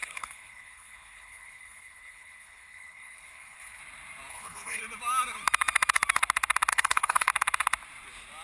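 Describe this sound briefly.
Wind rushing over the microphone in paraglider flight.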